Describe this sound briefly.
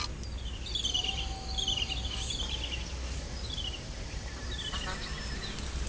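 Forest ambience: a bird repeating short falling chirps and an insect's rapid, even, high pulsing trill, over a steady low rumble.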